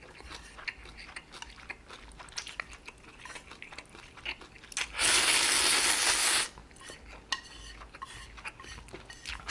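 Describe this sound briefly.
Ramen noodles and seaweed beef broth slurped from a ladle-spoon.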